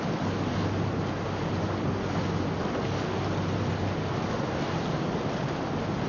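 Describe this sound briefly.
Outboard-powered center console boats running past, a low engine drone under the rushing wash of water and wind noise on the microphone.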